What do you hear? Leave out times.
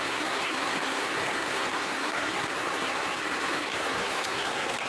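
Steady rain falling.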